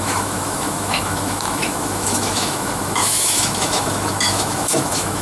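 Chopsticks clicking and scraping against a ceramic rice bowl and plate while eating, with scattered light clicks and a longer scraping burst about three seconds in.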